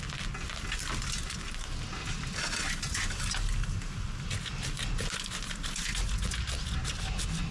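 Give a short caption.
Hands breaking up and raking through an azalea's root ball.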